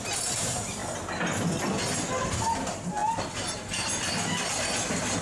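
Wooden passenger coaches of a steam train rolling past on jointed track, their wheels clattering with repeated clicks and knocks.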